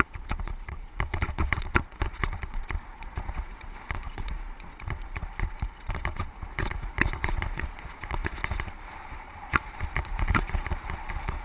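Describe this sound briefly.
A mountain bike riding down a dirt trail: the tyres running over dirt and loose ground, with a steady stream of sharp clicks and rattles from the bike jolting over bumps.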